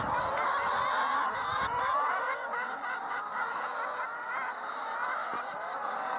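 A large flock of brown laying hens calling all at once: many overlapping clucks and squawks with no pause.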